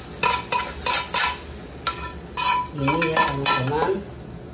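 Fried garlic and coriander in hot oil sizzling as they are scraped out of a small frying pan into a pot of boiling mulukhiyah, with repeated sharp scrapes and clicks of a utensil against the pan. A sharp knock comes near the end.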